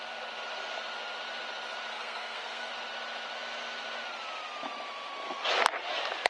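Inside the cabin of a rally car waiting at the start: a steady running hum with the ventilation fan's thin whine, which drops a little in pitch about four and a half seconds in. Near the end, a short loud clatter and a sharp knock.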